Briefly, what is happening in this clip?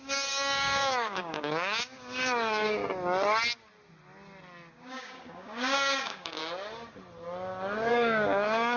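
Ski-Doo snowmobile engine revving hard in deep powder, its pitch rising and falling again and again as the throttle is worked. It grows loud in spells as the sled comes close and drops back between them.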